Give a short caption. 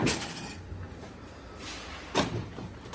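Knocks and clattering of household junk being handled and set down on the floor of a box truck's cargo area.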